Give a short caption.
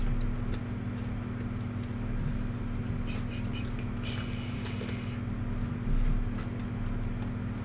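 Trading cards being handled and flipped through, with small clicks and scratches of card stock over a steady low hum.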